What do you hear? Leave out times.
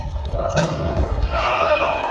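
Several players' voices calling out across a gymnasium, mixed with repeated sharp thuds of a volleyball being hit and bouncing on the wooden floor. It all echoes in the large hall.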